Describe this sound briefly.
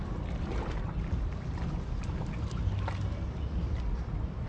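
Water splashing and sloshing as American alligators lunge and jostle in a crowded pool.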